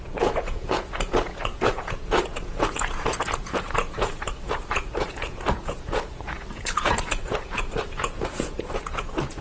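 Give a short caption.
Close-miked chewing of stir-fried pork tripe (gopchang) and sundae: a steady run of wet, sticky mouth clicks and chews.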